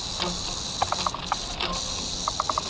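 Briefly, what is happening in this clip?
Metal snake tongs clicking and tapping as they handle a timber rattlesnake against a clear plastic tube, in two quick clusters of light clicks.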